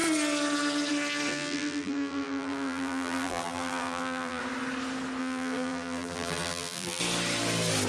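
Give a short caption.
Fast vehicles passing by, the engine pitch dropping as each goes past.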